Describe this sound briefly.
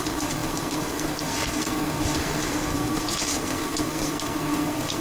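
Thin origami paper crinkling faintly between the fingers as it is folded and pinched into shape, in scattered small crackles and ticks over a steady faint hum.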